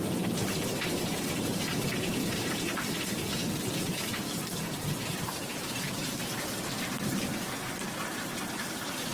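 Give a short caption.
Steady rain falling.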